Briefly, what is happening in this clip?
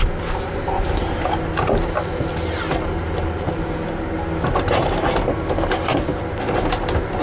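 Scattered plastic clicks and knocks as a 1/10 RC truck is handled upside down and a wheel is worked on by hand, over a faint steady hum.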